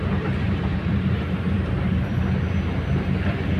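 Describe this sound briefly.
Kobelco excavator's diesel engine running steadily as it works its boom and bucket.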